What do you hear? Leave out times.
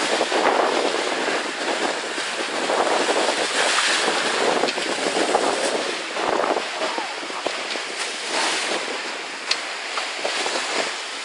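Wind buffeting the microphone over the rush of water past the hull of a sailing boat moving fast through waves, rising and falling in gusts.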